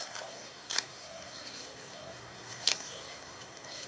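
Two short, sharp scrapes about two seconds apart from hand work in the garden soil of a planter bag, with a bird calling faintly in the background.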